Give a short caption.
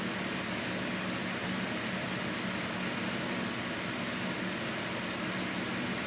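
Steady cabin noise of a car driving along a sealed road: an even hiss of tyres and air with a faint low hum underneath.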